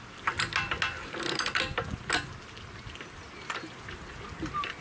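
Old Ruston & Hornsby stationary engine being turned over by hand to test the magneto for a spark: a quick run of sharp mechanical clicks and clacks, then a few scattered ones later on.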